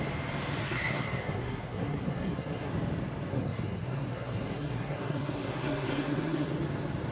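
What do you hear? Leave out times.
Steady drone of a running motor vehicle.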